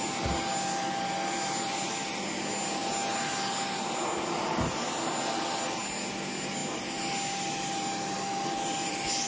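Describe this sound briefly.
Shark cordless stick vacuum running on an area rug, its motor holding a steady high whine over the noise of suction and brush roll.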